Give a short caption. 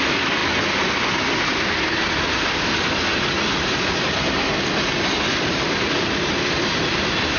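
Freight cars of a passing mixed freight train rolling steadily past at speed, steel wheels running on the rails in a constant, unbroken noise.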